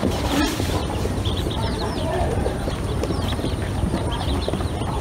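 A brood of ducklings peeping softly in quick, high chirps while they feed, with a brief rustle under a second in.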